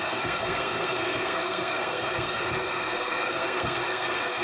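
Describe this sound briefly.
Small handheld soldering torch hissing steadily as its flame heats a silver ring to flow solder into a void in the shank, with a few light taps early on.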